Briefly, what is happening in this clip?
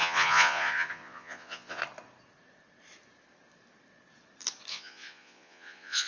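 Someone eating noodle soup: separate slurps and chewing sounds, with light clinks of chopsticks and a small ladle against the dishes, and quiet gaps between.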